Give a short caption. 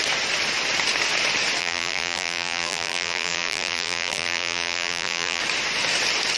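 Light rain falling on forest leaves: a steady hiss with scattered small drip ticks.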